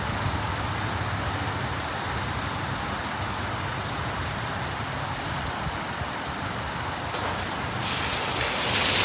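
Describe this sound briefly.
PDQ ProTouch Tandem in-bay automatic car wash running over a car, with a steady hiss of machinery and water.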